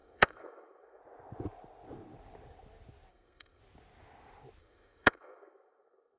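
Two shots from a Glock 21 Gen 4 .45 ACP pistol, about five seconds apart, each a sharp crack. A fainter sharp crack falls between them.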